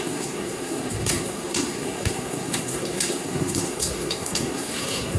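Besan-battered potato pakoras deep-frying in hot oil in a kadhai: a steady sizzle with frequent sharp crackles and pops.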